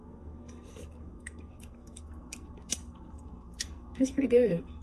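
A person tasting freshly made coffee: faint sips with small clicks and mouth sounds, then a short "mmm" of approval about four seconds in and a sharp click near the end.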